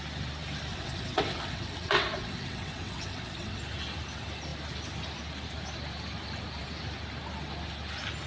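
Steady outdoor background noise with a low hum, broken by two sharp clicks about one and two seconds in, the second one louder.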